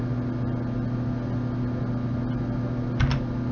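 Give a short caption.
Steady electrical mains hum.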